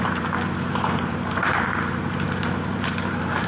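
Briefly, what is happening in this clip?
Burning timber house crackling and popping, with scattered sharp cracks.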